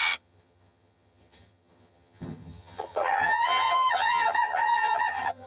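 An animal call after a short quiet: a held, slightly rising note with several overtones, breaking into a quick run of short notes for about a second.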